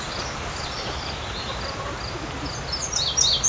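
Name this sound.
songbird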